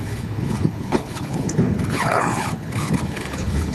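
Scrapes, knocks and rustling as a person climbs into a sand car's seat, over a steady low rumble.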